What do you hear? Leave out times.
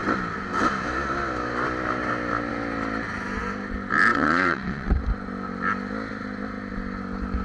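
Honda CRF150R dirt bike's single-cylinder four-stroke engine riding along a gravel trail, its pitch rising and falling with the throttle.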